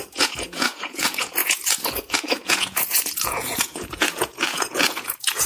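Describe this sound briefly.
A person chewing and crunching mouthfuls of black-bean sauce noodles and green onion kimchi close to the microphone, a continuous run of quick wet crunches and chewing sounds.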